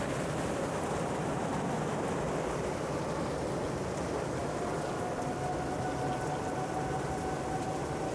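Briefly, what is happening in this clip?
Heavy rain and wind of a severe thunderstorm.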